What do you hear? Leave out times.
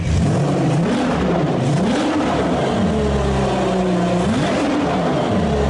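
Twin Mercury Verado 300 supercharged inline-six outboards running out of the water, idling between revs. About half a dozen times the throttle is blipped, and the pitch rises sharply and falls back each time.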